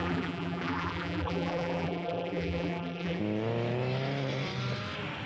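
Subaru Impreza WRC rally car's turbocharged flat-four engine revving hard as the car accelerates past. Its pitch dips briefly about halfway through, then climbs again and falls near the end.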